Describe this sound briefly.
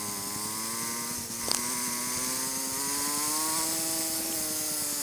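ATV engine running under way, its pitch rising and falling over and over as the throttle is opened and eased off, with wind rushing on the microphone and occasional sharp knocks from the bumps.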